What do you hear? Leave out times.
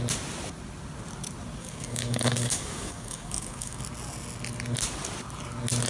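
Homemade Jacob's ladder's high-voltage arc between copper wires, driven by a MOSFET driver, crackling and snapping irregularly as it strikes and breaks. A low buzz comes and goes with each stretch of arcing.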